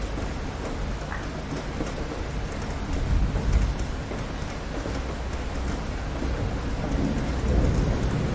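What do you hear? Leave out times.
Steady rain falling.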